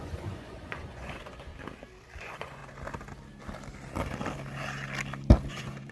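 Ice skates scraping and a hockey stick tapping a puck on outdoor rink ice, with a single sharp crack about five seconds in. A steady low hum runs under the second half.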